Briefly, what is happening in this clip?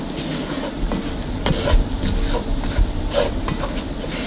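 A roux being stirred in a pot: a spoon scraping steadily across the pot bottom, with frequent light clicks against the pot. The stirring is kept up without pause so the thinning roux does not scorch.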